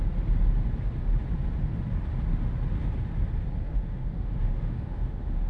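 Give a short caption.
Wind rushing through the open windows of a moving Jeep Wrangler, heard inside the cabin as a heavy, unsteady low rumble along with the noise of the vehicle on the road.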